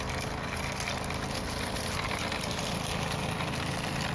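Kick scooter's small wheels rolling over an asphalt path: a steady gritty rumble with many small rattles and clicks.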